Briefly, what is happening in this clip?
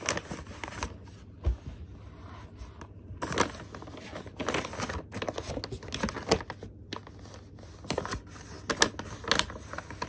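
Paper envelope being torn and crinkled open.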